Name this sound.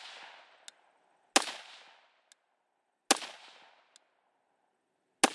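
rifle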